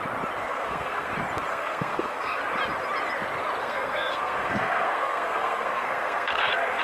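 Birds calling over a steady background hiss, with two short, louder noisy bursts near the end.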